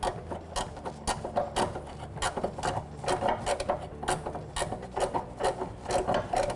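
Ratcheting wrench clicking in short, uneven runs as it turns out a 14 mm bolt on the rear upper shock mount bracket, the pawl clicking on each back-swing.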